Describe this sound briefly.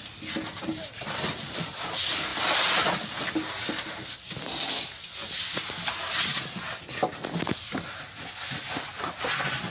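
Long wooden rolling pins knocking and rolling on wooden boards as yufka dough is rolled out.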